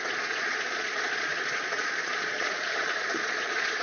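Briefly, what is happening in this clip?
Audience applauding, starting abruptly a moment in and keeping up steadily.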